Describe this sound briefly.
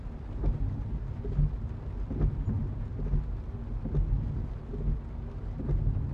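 Steady heavy rain hitting a car window, many irregular drops over a deep constant rumble.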